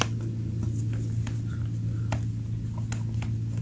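Phillips screwdriver turning a small screw out of the metal extruder block on a NEMA 17 stepper motor: faint, irregular clicks and scrapes of the tip in the screw head, over a steady low hum.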